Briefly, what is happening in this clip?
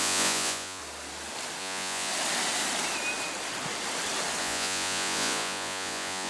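Small waves washing and breaking in shallow water, a steady rushing wash, with wind rumbling on the microphone.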